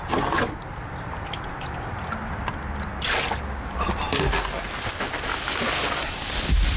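Water sloshing and splashing in red plastic basins as a basin is tipped and emptied, with several louder splashes, the loudest near the end.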